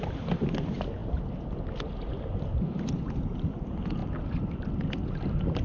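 Wind rumbling on the microphone over water lapping against a moving kayak's hull, with many small, irregular splashes and ticks.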